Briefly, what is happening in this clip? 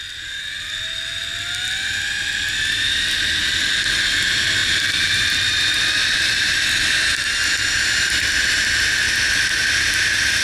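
Zipline trolley pulleys running along the steel cable.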